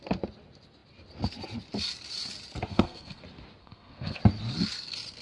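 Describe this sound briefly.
Handling noise from a Daisy Red Ryder BB rifle being lifted and moved in its cardboard box: scattered knocks and clicks, with two spells of scraping and rustling.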